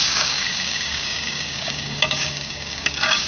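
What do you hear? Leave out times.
Sirloin steak sizzling in a frying pan.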